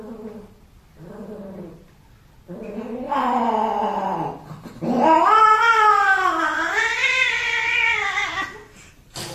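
Domestic cat caterwauling. Two short yowls come first, then a longer one, then a long, loud yowl that wavers up and down in pitch before breaking off; a brief rustle follows near the end.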